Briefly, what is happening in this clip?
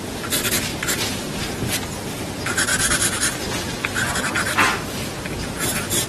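Pencil scratching on drawing paper.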